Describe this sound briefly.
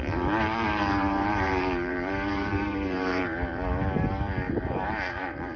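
Distant off-road motorcycle engine revving hard on a steep hill climb, its pitch rising and falling with the throttle.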